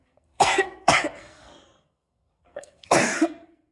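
A person coughing: two sharp coughs in quick succession about half a second in, then one longer cough about three seconds in.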